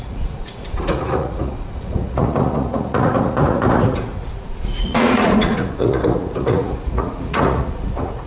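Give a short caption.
Wrench loosening the brass pipe unions on an old three-handle tub and shower valve: irregular metal clanks, knocks and scraping.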